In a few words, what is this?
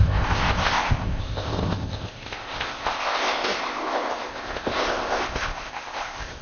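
skiing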